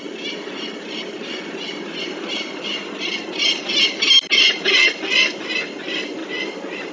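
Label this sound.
peregrine falcon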